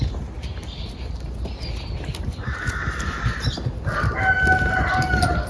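A rooster crowing once about four seconds in, a held call of a little over a second, after a fainter, rougher call about two and a half seconds in.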